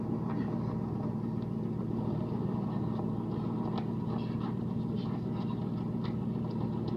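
A car engine running steadily at idle, with faint scattered taps over it in the second half.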